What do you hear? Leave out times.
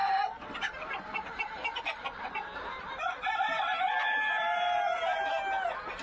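A large flock of Sonali chickens clucking and calling, many birds at once in a continuous, overlapping din, with roosters crowing long, drawn-out crows several times over it.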